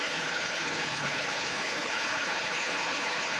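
Makino EU64 wire EDM machine running, a constant hiss with a faint steady hum through it.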